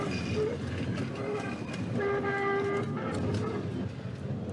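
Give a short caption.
Baltimore PCC streetcar rolling slowly round a tight curve.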